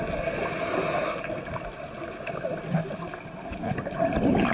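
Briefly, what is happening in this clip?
Scuba diver breathing through a regulator, heard underwater through a camera housing.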